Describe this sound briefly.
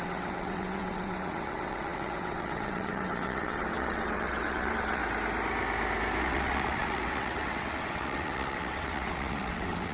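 Diesel engines of a Stadler–Bombardier diesel-electric rack railcar running steadily as the train moves past along the platform.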